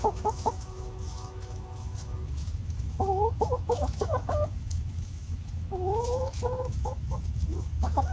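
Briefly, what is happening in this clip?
A small flock of hens clucking.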